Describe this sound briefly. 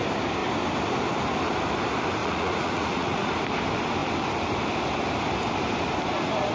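Waterfall in full spate after typhoon rains: a steady, unbroken rush of water plunging down a rock cliff onto the rocks below.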